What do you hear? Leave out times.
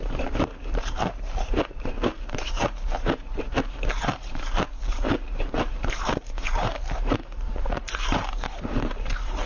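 Freezer frost being bitten and chewed in the mouth.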